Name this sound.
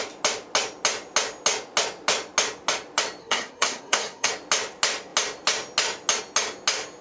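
hammer on anvil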